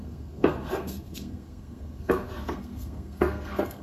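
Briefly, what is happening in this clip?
Kitchen knife slicing cooked octopus on a plastic cutting board.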